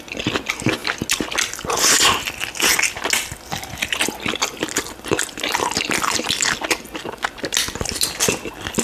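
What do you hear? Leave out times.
Close-up eating sounds of oxtail pepper soup: wet chewing and biting as meat is pulled from the oxtail bones, with many sharp mouth clicks and smacks and short bursts of sucking.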